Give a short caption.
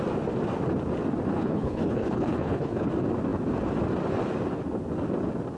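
Wind blowing across a camera microphone outdoors: a steady rushing noise without any pitch, heard in playback of handheld outdoor footage.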